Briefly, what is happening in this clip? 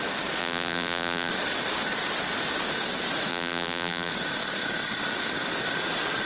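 Ryobi ONE+ 18-volt cordless circular saw cutting lengthwise through a door, running loud and steady with a high whine, fed with only a light push because its battery is getting weak and its blade is a bit dull.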